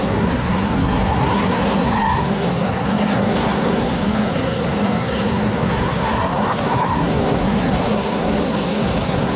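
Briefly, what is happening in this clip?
Racing kart engines running as karts pass on a kart track, loud and steady throughout.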